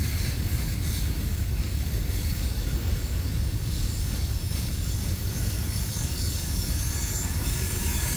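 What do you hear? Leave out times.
Freight train cars (boxcars and covered hoppers) rolling steadily past: a continuous heavy rumble of steel wheels on rail, with faint high-pitched wheel squeal at times.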